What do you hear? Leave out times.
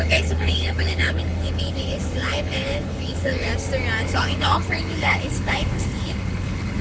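Steady low rumble of a car's engine and tyres heard from inside the cabin while driving.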